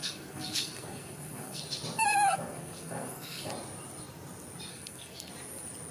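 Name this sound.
monkey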